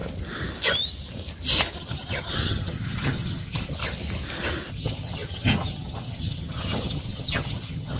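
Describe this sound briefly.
Mixed flock of long-haired goats and sheep on the move, with an occasional short bleat and many scattered short clicks.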